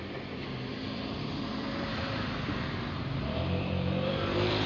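A road vehicle's engine drawing near and speeding up, getting steadily louder, with its engine note strongest over the last two seconds.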